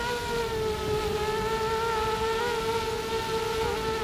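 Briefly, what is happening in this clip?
ZMR250 FPV quadcopter's four 2300 kV brushless motors and propellers whining steadily, the pitch wobbling briefly a few times, heard from the onboard camera with wind rumbling on its microphone.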